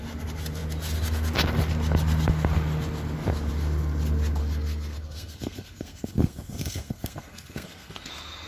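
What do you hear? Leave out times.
Scratching and scrubbing of a brush being worked over a motorcycle's wheel, with a few sharp knocks.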